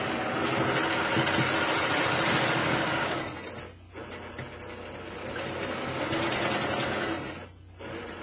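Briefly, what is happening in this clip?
Domestic sewing machine stitching continuously at speed during free-motion quilting, the needle running steadily.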